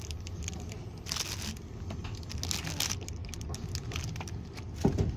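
Plastic food wrappers crinkling and a cardboard snack box being handled, in irregular rustles and crackles, with a couple of louder bumps near the end. Beneath it runs the low steady rumble of the moving train.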